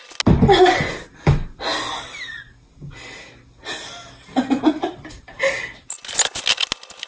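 A woman laughing and panting breathlessly, out of breath from the effort of cutting. Near the end comes a rapid run of sharp clicks and crackles as a small box knife cuts through the hard plastic of a storage tote lid.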